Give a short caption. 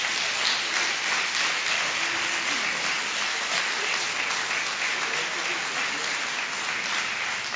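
A brief hush.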